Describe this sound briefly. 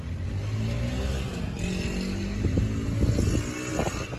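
A motor vehicle's engine running and revving, its pitch rising and shifting.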